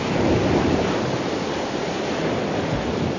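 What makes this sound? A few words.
ocean waves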